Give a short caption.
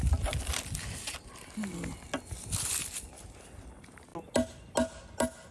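Plastic zip-top bag rustling.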